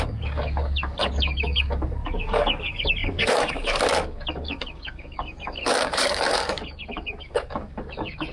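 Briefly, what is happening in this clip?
A flock of young Silver Laced Wyandotte chickens peeping and clucking almost continuously, with many small taps and a few short, louder bursts now and then.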